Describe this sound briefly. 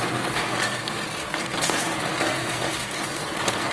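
Small engine-driven hammer mill running steadily while crop residues (stalks and seed pods) are fed in and ground into feed, with scattered clicks and knocks over the engine's drone.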